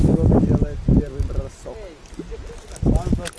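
People talking, their words not made out.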